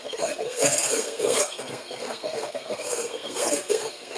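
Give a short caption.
Electric hand mixer whipping cream cheese, double cream and icing sugar in a glass bowl until it thickens: a steady motor hum, with the beaters rattling and scraping against the bowl in repeated surges.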